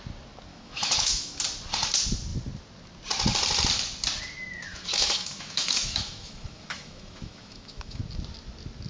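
Airsoft gunfire: several short rapid-fire volleys of sharp clicks with pauses between them, the longest lasting under a second about three seconds in. A brief arching whistle-like tone sounds about four seconds in.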